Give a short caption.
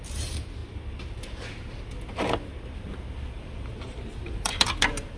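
Handling noise from a telescoping inspection mirror among the timing-belt parts of a diesel engine: a couple of soft scuffs.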